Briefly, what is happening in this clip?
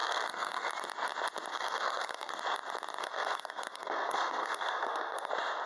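Dense, continuous crackling and popping of many fireworks and firecrackers going off at once, with no single big bang standing out.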